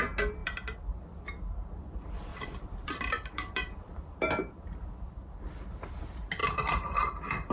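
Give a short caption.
Kitchen dishes and utensils clinking and clattering in short, irregular clusters.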